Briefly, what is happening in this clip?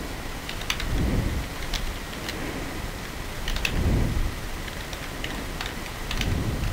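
Computer keyboard typing: faint, irregular keystrokes as a line of text is entered.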